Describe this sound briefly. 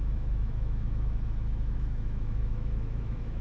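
Crickets chirping in a steady high drone with a few bird chirps.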